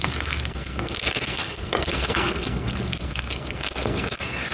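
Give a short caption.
Shaving-foam slime with mixed-in coloured balls being squeezed, pressed and pulled by hand, giving irregular bursts of sticky clicking and squishing.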